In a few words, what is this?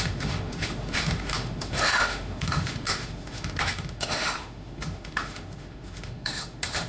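spoon and saucepan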